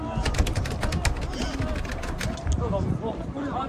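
Background chatter of a crowd of people outdoors. A quick, irregular run of sharp clicks comes in the first three seconds.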